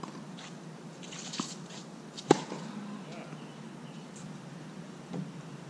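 Tennis ball struck by a racket with a sharp crack about two and a half seconds in, the loudest sound. Fainter hits or bounces come about a second earlier and again near the end, over a steady low hum.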